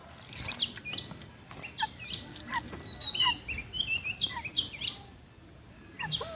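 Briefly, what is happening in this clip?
Chickens clucking, with many short, high chirping calls. Light clicks come in among them as snail shells are sorted on a stone slab and dropped onto a steel plate.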